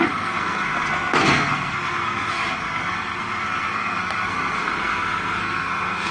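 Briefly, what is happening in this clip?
Truck-mounted borewell drilling rig running with a steady engine drone.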